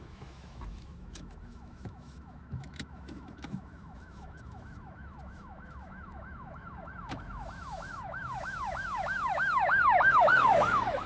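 Emergency-vehicle siren in a fast yelp, sweeping up and down about three times a second. It grows steadily louder and then cuts off suddenly near the end.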